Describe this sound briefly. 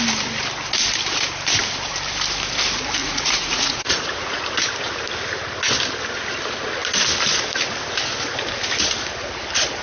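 Irregular sharp cracks and rustling of branches and undergrowth being broken and pulled by hand, over the steady rush of a fast-flowing stream.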